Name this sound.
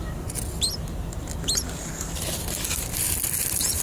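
nestling bird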